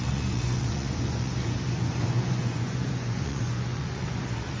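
Steady machinery running aboard a food truck: a low, even hum with an airy hiss over it that does not change.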